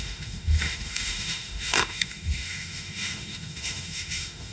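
Toys being handled: a few soft bumps and one sharp click about two seconds in.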